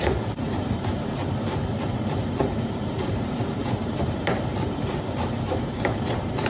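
Chef's knife chopping a red onion on a cutting board: scattered knocks of the blade against the board, the loudest just before four and a half seconds in, over a steady rushing background noise.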